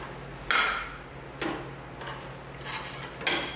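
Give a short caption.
Dough being divided and weighed on a kitchen scale: scattered knocks and clinks of kitchen tools and dough pieces on the worktop and scale, about eight at irregular intervals, over a steady low hum.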